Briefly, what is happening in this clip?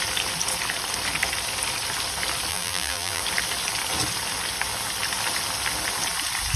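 Marinated chicken tikka pieces deep-frying in hot oil in a pan: a steady sizzle with fine crackling pops.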